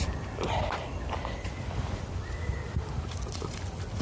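Low rumbling handling noise from a hand-held phone being moved around, with quiet rustling and a few light clicks and ticks, the sharpest about a second in. A faint thin high tone sounds briefly around the middle.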